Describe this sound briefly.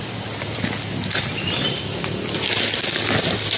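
Rainforest insect chorus holding a steady high drone.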